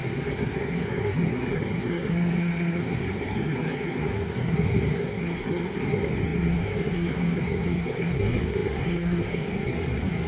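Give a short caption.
TIG welding arc on a stainless steel pipe cap, run at 175 amps from an Everlast PowerTIG 250EX while a bead is laid: a steady, even hum and hiss with no breaks.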